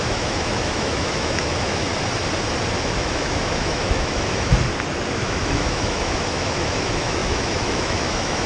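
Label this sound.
stream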